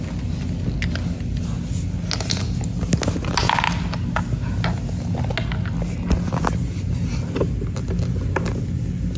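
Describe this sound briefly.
Toy vending machine being loaded.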